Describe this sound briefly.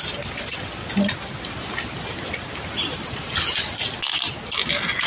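Dry bamboo stems, twigs and leaf litter crackling and snapping while being handled: a scatter of short sharp cracks.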